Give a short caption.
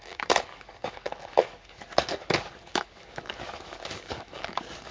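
Clear plastic wrapper on an instant-noodle tray crinkling and crackling as it is handled and pulled off the tray.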